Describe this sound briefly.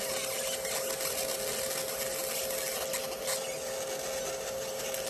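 A 50-watt fiber laser engraving a metal revolver frame: a steady, unchanging hum with an even hiss over it as the beam marks the metal.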